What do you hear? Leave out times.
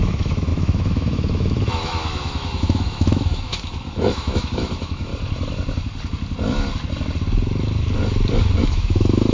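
Enduro dirt bike engine running and revving while being ridden over a trail, with clattering knocks from the bike over rough ground.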